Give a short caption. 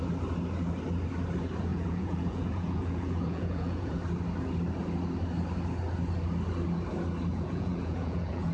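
223 series 1000 electric multiple unit running at high speed, heard from inside the driver's cab: a loud, steady, airplane-like drone of traction motors and wheels on rail.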